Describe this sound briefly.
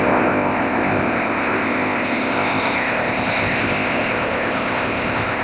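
Heavy diesel engines of loaded logging trucks running steadily under load.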